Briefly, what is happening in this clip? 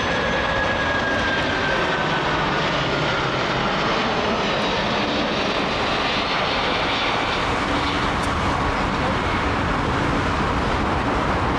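Boeing 747-400 jet airliner on final approach, its four turbofan engines giving a steady loud jet roar.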